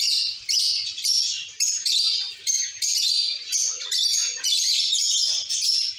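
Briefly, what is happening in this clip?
A colony of zebra finches calling.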